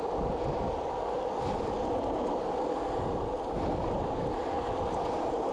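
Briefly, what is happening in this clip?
Wind buffeting the microphone over the steady roll of skateboard wheels on an asphalt path.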